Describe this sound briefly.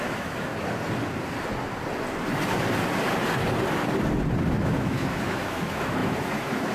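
Sea waves surging and washing in a sea cave below the cliff, with wind buffeting the microphone.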